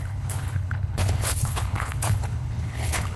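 Pea gravel crunching and shifting in irregular small clicks, over a steady low rumble.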